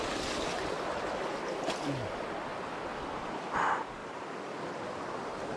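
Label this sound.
river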